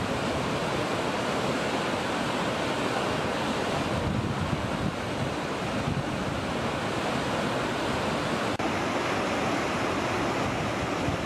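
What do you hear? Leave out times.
Loud, steady rushing of a mountain torrent, unbroken throughout.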